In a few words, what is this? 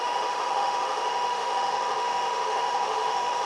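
telescope mount motor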